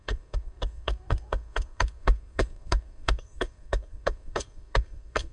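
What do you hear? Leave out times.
Hatchet striking a hazel stick held upright on a wooden chopping block.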